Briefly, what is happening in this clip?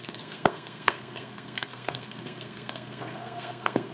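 Battered fritters deep-frying in hot oil in a stainless steel fryer.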